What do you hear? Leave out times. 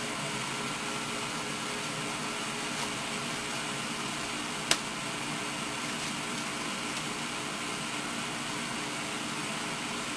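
Steady hiss with a faint hum from a cassette tape playing through a console stereo, with no recorded voices on this stretch of tape.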